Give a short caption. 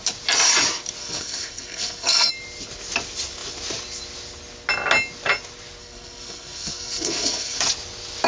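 Metal clinks and scrapes of a wood lathe's tool rest being loosened and lifted out of its holder, and a longer tool rest set in and locked in its place.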